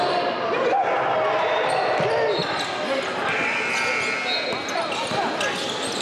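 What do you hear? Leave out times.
Live game sound in a basketball gym: a ball dribbling and bouncing on the hardwood, short high shoe squeaks, and indistinct shouting from players and spectators, echoing in the large hall.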